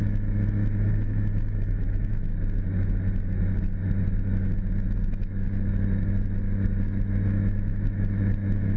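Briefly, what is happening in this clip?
Suzuki GSX-R600 inline-four engine running steadily under way down a winding road.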